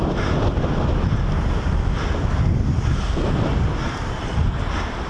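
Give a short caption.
Wind buffeting the microphone of a bicycle-mounted camera while riding, a steady low rush mixed with road noise.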